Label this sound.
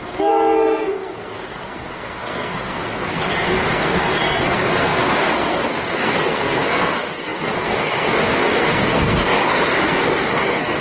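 passenger train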